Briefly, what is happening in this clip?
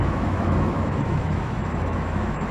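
Road traffic on the bridge overhead, a steady wash of passing vehicles that swells and fades.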